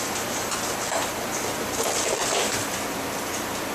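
Light taps and scuffles of a cat playing with a toy mouse, pouncing and batting it about: a single tap about a second in, then a short cluster of taps between two and two and a half seconds.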